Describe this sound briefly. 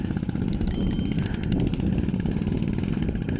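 Motorcycle engine running at idle, an even rapid putter.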